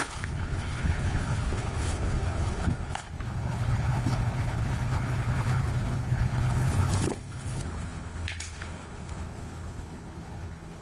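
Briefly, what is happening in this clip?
Baseball pitches smacking into a catcher's leather mitt.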